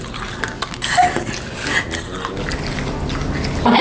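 Scattered short clicks and smacking mouth sounds from eating, then laughter breaks out near the end.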